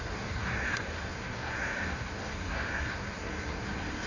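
A bird gives three short, harsh calls, evenly spaced about a second apart, over a steady low rumble. A single sharp click comes about a second in.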